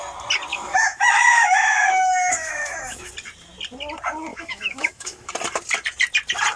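A rooster crows once, about half a second in, with a long call of about a second and a half that falls in pitch at the end. It sounds over a flock of month-old chicks cheeping and clucking, with a run of quick clicks near the end.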